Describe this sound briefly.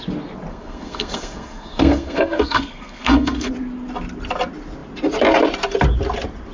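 Hand-tool work on a 318 V8's top end.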